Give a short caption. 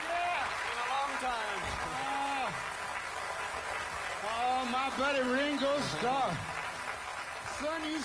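Audience applauding while a man talks over it through a stage microphone.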